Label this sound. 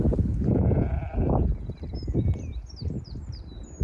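sheep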